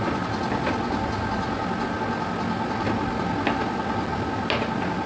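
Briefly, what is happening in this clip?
Kitchen knife slicing cucumber on a plastic cutting board: a few sharp taps of the blade against the board.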